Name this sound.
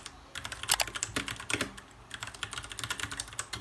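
mechanical keyboard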